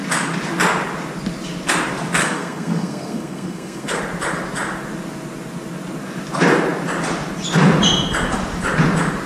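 Table tennis ball clicking off paddles and the table, a series of sharp ticks, some in pairs about half a second apart. A short squeak comes about eight seconds in.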